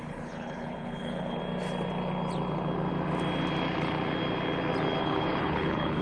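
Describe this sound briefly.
Police helicopter flying overhead.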